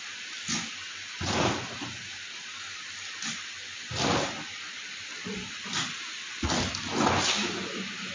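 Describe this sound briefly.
Plastic water bottles being packed into a cardboard carton.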